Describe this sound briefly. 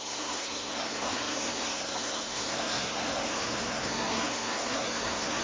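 1998 Intorex RM-115 automatic copy lathe running and turning wood blanks: a steady, loud hiss of cutting over a constant motor hum, the cutting noise easing briefly now and then.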